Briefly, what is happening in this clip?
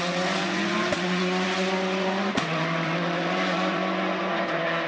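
Rally car engine at high revs.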